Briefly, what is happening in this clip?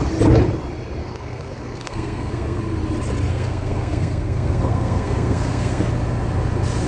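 Inside a LiAZ-6213.22 articulated city bus: the bus rumbles.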